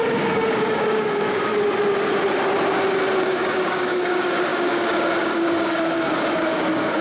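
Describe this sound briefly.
Moscow metro train pulling into the station.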